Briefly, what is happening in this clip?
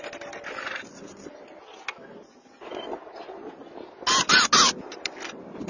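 Hands handling and fitting small rigid model parts, with scraping and sharp clicks.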